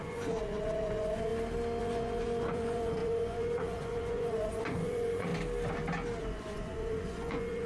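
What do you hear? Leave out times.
JCB backhoe loader's diesel engine and hydraulics running under digging load, with a steady whine whose pitch falls and rises again several times as the engine speed changes.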